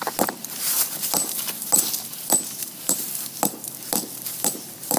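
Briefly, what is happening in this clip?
Steel claw hammer repeatedly striking pieces of red brick on a wooden timber, crushing them toward powder.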